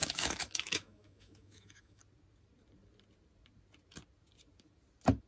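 Foil wrapper of a baseball card pack crinkling for about a second, then faint ticks of a stack of cards being handled, a small click, and one short knock near the end.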